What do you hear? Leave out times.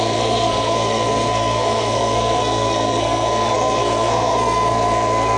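Electric cart with an air blower running steadily, a constant high whine over a low hum and rushing air, blowing over tomato plants to shake the flowers for pollination.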